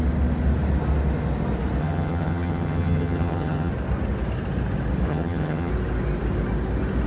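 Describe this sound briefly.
Heavy diesel machinery working at a shale pit: the engines of dump trucks and a loading excavator run with a steady low rumble.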